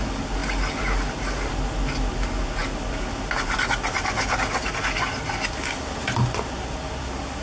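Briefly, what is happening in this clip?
Fingers rubbing and smoothing glued paper down onto a paper tag, with paper rustling in intermittent bursts and scattered small taps and clicks.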